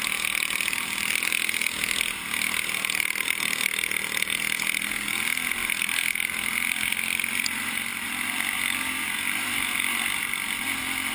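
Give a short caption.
Dirt bike engine running steadily as it rides up a rough dirt trail.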